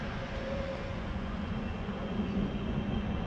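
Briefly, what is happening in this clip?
Wind buffeting a camera microphone on a moving bicycle, with road and traffic noise.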